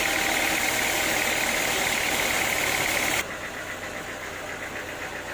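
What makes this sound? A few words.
engine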